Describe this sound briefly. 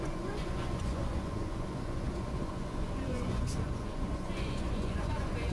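Cercanías commuter train running at speed, heard from inside the carriage: a steady low rumble of wheels on the track with a few faint clicks.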